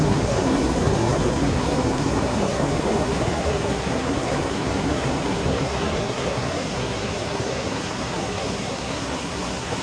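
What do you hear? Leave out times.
Ocean surf breaking and washing up a sandy beach.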